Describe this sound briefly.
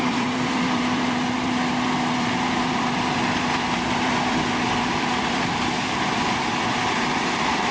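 John Deere 850K crawler dozer's diesel engine running steadily under load while the blade pushes sand and dirt, with the steel tracks clattering.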